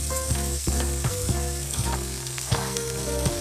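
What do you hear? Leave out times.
Sliced garlic, spring onions and red chillies sizzling in hot oil in a non-stick frying pan, a steady hiss.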